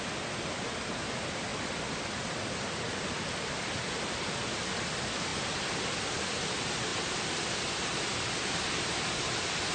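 Water rushing over a small mill dam: a loud, steady, even rush with no rhythm or pitch.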